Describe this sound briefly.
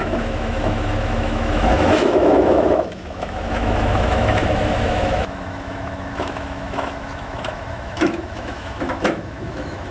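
Chevrolet pickup truck rolling over a laptop on gravel: engine running, tires crunching the gravel, and the laptop crunching and cracking under the wheel.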